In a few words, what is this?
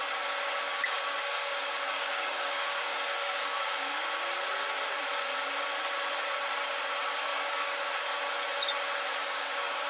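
background hum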